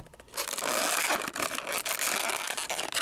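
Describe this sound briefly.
Clear plastic blister of a die-cast toy car's package being peeled and torn away from its cardboard backing, crackling and tearing.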